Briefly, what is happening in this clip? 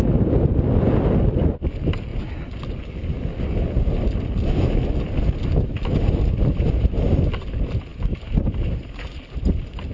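Mountain bike riding a rough dirt trail, heard from a helmet-mounted GoPro: a steady low rumble of wind on the microphone and tyres on dirt, with scattered knocks and rattles from bumps.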